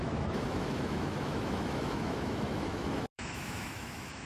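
Steady loud rushing noise, cut off for a moment about three seconds in, after which a waterfall pouring over rocks and logs rushes on, slightly quieter.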